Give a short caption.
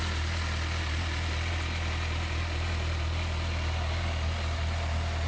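Honda CBF1000's inline-four engine idling steadily.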